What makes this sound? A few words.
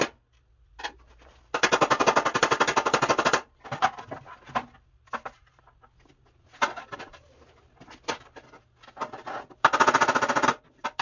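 power tool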